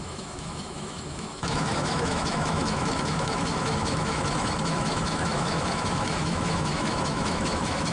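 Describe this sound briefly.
Richpeace automatic sewing machine running while it sews a zigzag stitch.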